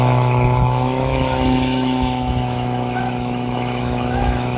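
Portable fire pump engine running steadily at high revs, driving water through the hoses to the nozzles.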